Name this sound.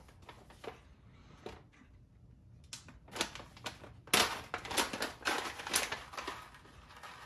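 coffee beans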